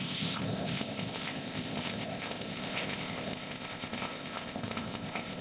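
Pork feet sizzling in a hot stainless steel wok: a steady hiss with many sharp crackles throughout.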